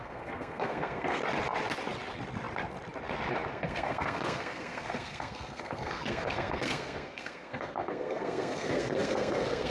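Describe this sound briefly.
New Year's fireworks and firecrackers going off all over a town: a continuous din of crackling and popping, broken by frequent sharp bangs.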